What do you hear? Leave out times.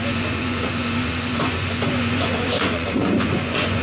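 Backhoe digger's diesel engine running steadily.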